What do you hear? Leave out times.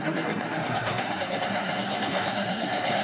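Light pro stock John Deere pulling tractor's turbocharged diesel engine revving hard with the sled hooked on.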